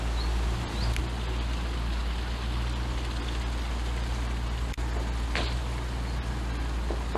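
Steady low rumble of distant road traffic, with a few short, faint bird calls over it.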